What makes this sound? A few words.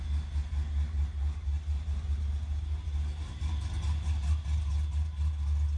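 car engine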